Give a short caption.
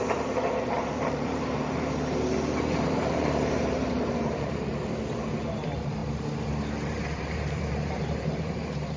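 Heavy road-construction machinery engine running steadily at a low drone.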